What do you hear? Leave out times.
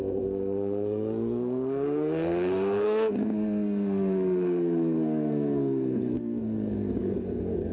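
Sport motorcycle engine heard from the bike itself while riding.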